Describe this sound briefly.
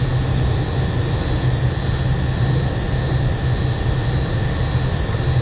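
Steady drone of rooftop HVAC equipment running: a constant low hum with a thin, high, steady whine over it.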